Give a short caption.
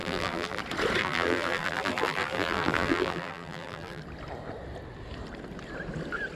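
Small waves washing onto a rocky gravel shoreline, rising and falling in surges, with wind buffeting the microphone.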